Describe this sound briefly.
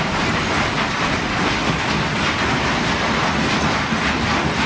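Stone crushing and screening plant running, a steady dense clatter of crushers, screens and conveyor belts.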